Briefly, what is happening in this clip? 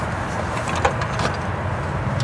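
Scattered sharp metal clicks of a ratchet and socket working a rear suspension link bolt, over a steady low hum.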